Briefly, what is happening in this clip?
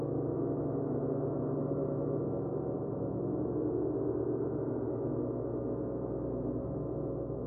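Large gongs played continuously in a sound bath: a dense, sustained wash of many overlapping ringing tones that slowly swells and eases, with no single strike standing out.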